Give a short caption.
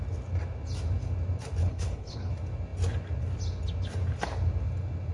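Small hand trowel scraping and scooping potting soil in a plastic tub, a series of short scrapes, over a steady low hum.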